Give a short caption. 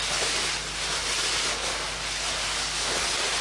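Fire burning in a stove's firebox under a nylon jacket.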